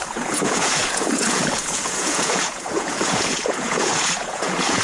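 Footsteps through a marsh: tall dry grass and reeds swishing and brushing against clothing, with surges about once half a second in walking rhythm.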